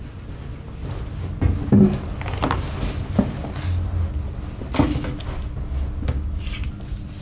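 A manila folder and papers handled on a tabletop: a few light knocks and rustles, over a faint steady electrical hum.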